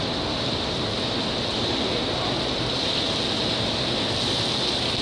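Steady rushing hiss of running water, with a faint steady hum underneath.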